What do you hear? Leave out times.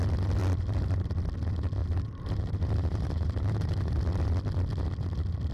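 Heavy wind buffeting the microphone of a bike-mounted camera while riding at speed, mixed with the hiss of tyres on a wet road.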